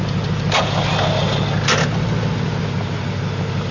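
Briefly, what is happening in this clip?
Dodge Ram pickup's engine idling steadily.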